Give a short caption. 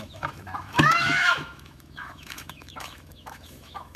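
Chicken calls.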